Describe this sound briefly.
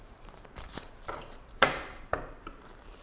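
Tarot cards handled on a wooden table: irregular taps and flicks of the cards as the deck is worked.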